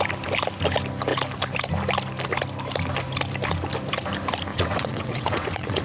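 Black Labrador lapping water poured from a plastic bottle into its mouth: a quick, irregular run of wet tongue clicks, about three or four a second.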